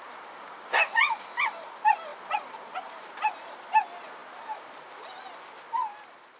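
Dog barking in a series of short, high-pitched yelps, about a dozen in quick succession and loudest at first, over a faint steady hiss.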